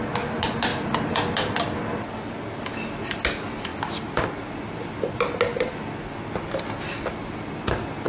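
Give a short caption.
Metal spoon stirring and scraping a thick potato-and-truffle purée in a small stainless-steel saucepan, with repeated sharp clinks and knocks of spoon against pan.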